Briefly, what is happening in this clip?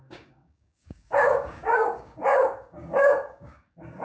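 Dog barking over and over in quick volleys of three to five barks.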